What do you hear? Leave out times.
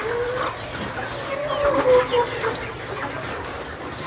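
Caged brown laying hens clucking.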